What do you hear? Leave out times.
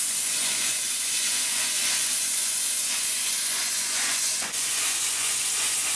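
Angle grinder with a cut-off wheel cutting through the sheet-steel transmission tunnel of a Mazda Miata body shell, a steady high grinding.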